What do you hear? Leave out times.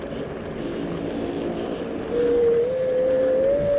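Electric scooter ridden along a street, with road and wind noise on a chest-mounted action camera and a thin motor whine that rises and falls in pitch with speed.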